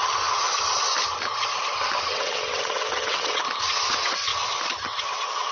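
Electric drive motor and gearbox of a radio-controlled dump truck running, a steady whine with a low uneven rumble as it drives over dirt.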